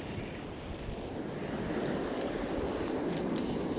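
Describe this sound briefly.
Wind buffeting the microphone over sea surf washing against a rock ledge.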